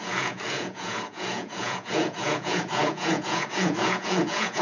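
Japanese pull saw crosscutting a timber beam: a steady run of rasping strokes that quicken from about two and a half to about four a second partway through.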